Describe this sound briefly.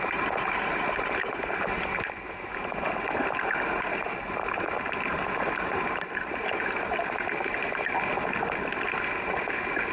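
Water sloshing and gurgling around a camera held at or just under the sea surface, with a scattering of sharp crackles and clicks.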